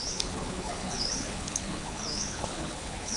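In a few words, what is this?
bird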